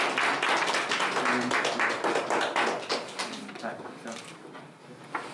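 A small group of people clapping. The applause thins out and dies away about three and a half to four and a half seconds in.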